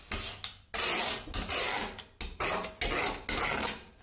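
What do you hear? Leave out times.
A screw-tipped scriber scratching lines into a metal sheet.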